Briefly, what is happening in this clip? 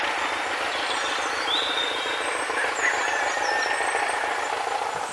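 Class 205 'Thumper' diesel-electric multiple unit 1132 pulling away, its English Electric four-cylinder diesel engine beating steadily and fading into the distance.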